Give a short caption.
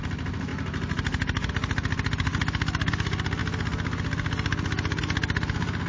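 Two-wheel walking tractor's single-cylinder diesel engine running steadily under load while its front blade pushes soil.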